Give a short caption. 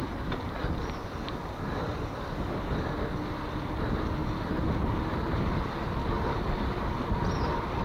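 Wind buffeting the microphone of a handlebar camera on a moving mountain bike, a steady low rumble that swells and dips, mixed with tyre noise on asphalt.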